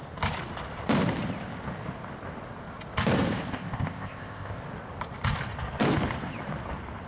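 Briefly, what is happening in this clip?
Aerial fireworks shells bursting overhead.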